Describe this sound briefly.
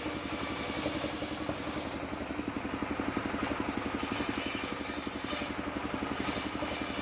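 Stationary engine running steadily, driving a table-mounted circular saw that rips waru-wood planks.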